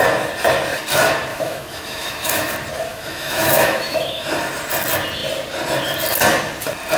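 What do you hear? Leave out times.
A steel blade scraped along old, weathered wood, stroke after stroke at an uneven pace, shaving off the grey surface in thin curls: a rough, rasping scrape with each pass.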